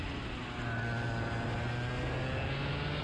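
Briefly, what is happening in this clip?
An engine running loudly throughout, its note sinking and rising again several times.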